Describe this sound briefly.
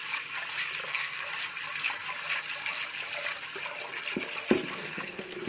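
Water running and splashing as a hand swishes mung beans in a pressure-cooker pot to wash them.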